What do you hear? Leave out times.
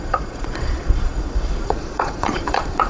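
A spoon tapping and scraping against a bowl and skillet as cubed red pepper is emptied into the pan.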